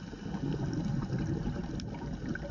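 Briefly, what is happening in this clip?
Scuba diver breathing through a regulator, heard underwater.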